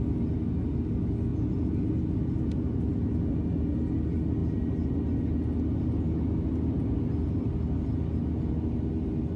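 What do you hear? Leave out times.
Boeing 737-700's CFM56-7B turbofan engines at climb power after takeoff, heard from inside the cabin over the wing: a loud, steady rumble with a constant engine hum.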